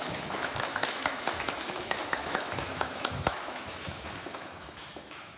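A hall full of schoolchildren clapping: a dense patter of many hands that starts at once, then thins out and dies away near the end.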